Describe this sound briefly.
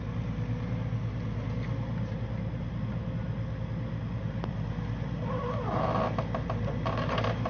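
Tracked excavator's diesel engine running steadily under load.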